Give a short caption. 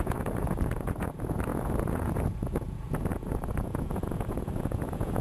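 Wind buffeting the microphone over the road and engine noise of a moving vehicle.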